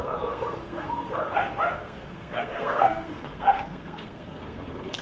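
A dog barking, about five short barks spread over the first four seconds, followed by a single sharp click near the end.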